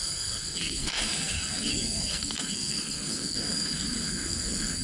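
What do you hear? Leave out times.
Steady, high-pitched chorus of insects.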